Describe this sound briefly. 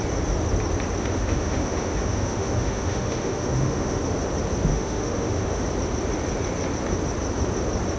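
Crickets trilling steadily in one continuous, finely pulsing high tone over a soft steady background noise.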